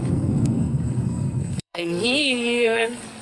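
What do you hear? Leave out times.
Road and engine noise inside a moving car's cabin: a steady low rumble that swells and eases, with indistinct voices beneath it.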